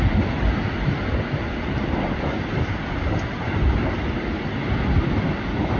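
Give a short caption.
Gusty wind buffeting the microphone in a constant uneven rumble, over the wash of heavy storm surf breaking on the shore and breakwater.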